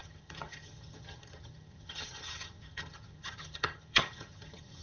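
Soft rustling and small clicks of a paperback picture book and its pages being handled, with a sharp click about four seconds in, over a faint steady low hum.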